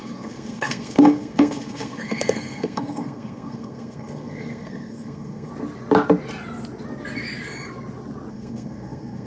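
Wood being handled on a workbench: a few sharp knocks of wood against wood and the bench, the loudest about half a second in and another pair about five and a half seconds in, with short soft scratchy rustles between them as glue is squeezed out and brushed onto a pine strip.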